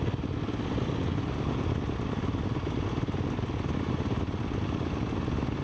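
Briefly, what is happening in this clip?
Several motocross dirt bikes idling together at close range, with the nearest engine (the Yamaha carrying the camera) loudest.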